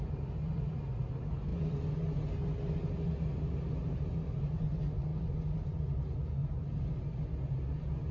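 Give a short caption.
Motor vehicle engine running steadily, a low hum.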